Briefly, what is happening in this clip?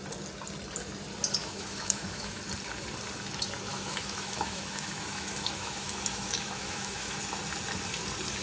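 Raw kibbeh (quibe) deep-frying in hot oil in a small pan: a steady sizzle with scattered small pops and crackles, growing a little louder as more pieces go into the oil.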